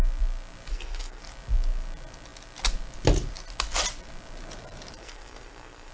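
Foil wrapper of a Bowman Chrome trading-card pack being torn open and handled, with a couple of low bumps first and then sharp crinkling rustles about two and a half to three and a half seconds in.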